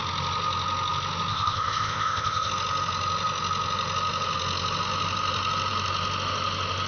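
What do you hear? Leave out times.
Diesel engine of a TAFE farm tractor running steadily under load while it pulls a rotary tiller through dry field soil, with a steady high whine over the engine sound.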